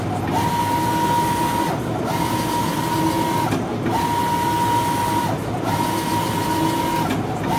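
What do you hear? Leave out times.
Wide-format inkjet printer at work, its print-head carriage sweeping back and forth across the paper.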